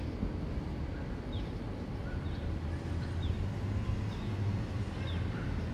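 Short, high, falling chirps repeating about once a second over a steady low rumble of street background noise.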